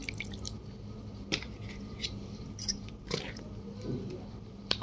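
A steel spoon stirring thick pakora batter in a steel bowl: faint wet squelching with scattered light scrapes and clicks of the spoon against the bowl.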